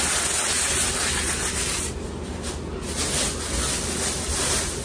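Soft rustling of clothes being handled, a few rustles in the first second, then faint room noise.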